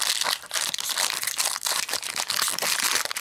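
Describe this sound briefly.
Foil trading-card pack wrapper being torn open and crinkled by hand.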